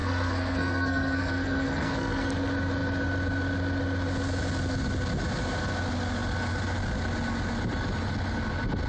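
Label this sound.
diesel locomotive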